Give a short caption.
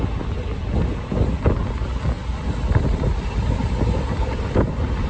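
Wind buffeting the microphone at the open window of a moving passenger train, over the steady rumble of the train running on the track.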